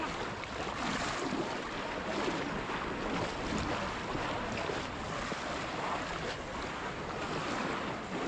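Steady splashing and sloshing of muddy pond water as many people wade through it, with wind on the microphone.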